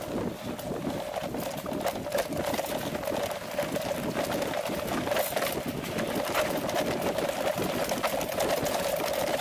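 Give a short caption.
Mountain bike rolling fast over a rough dirt and stone trail, heard through a camera mounted on the bike: tyres crunching and the bike clattering and rattling constantly over the bumps, with a steady hum underneath.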